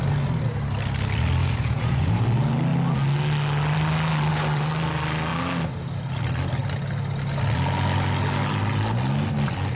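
Demolition-derby compact car engines revving hard. One engine climbs in pitch about two and a half seconds in, holds a steady high note for a few seconds, then drops back, and revs up again near the end.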